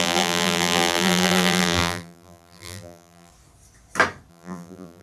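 Countertop blender motor running steadily at speed with an even hum, whipping oil into mayonnaise to make it emulsify and thicken. It cuts off about one and a half seconds in, and a single sharp knock follows a couple of seconds later.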